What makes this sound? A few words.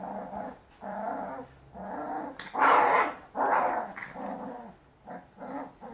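dog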